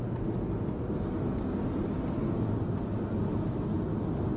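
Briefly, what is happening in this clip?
Car engine and tyre noise heard from inside the cabin as the car accelerates onto an expressway.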